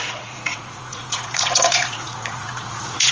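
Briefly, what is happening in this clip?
Kitchen clatter of metal cookware: a slotted ladle clinking against a pan and a steel bowl, with water splashing and dripping as blanched squid pieces are scooped from boiling water into cold water.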